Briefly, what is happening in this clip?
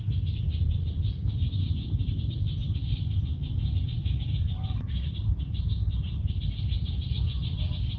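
A steady, high-pitched chorus of forest insects buzzing without a break, over a low rumble.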